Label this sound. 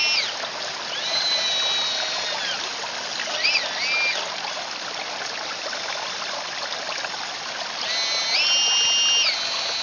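RC excavator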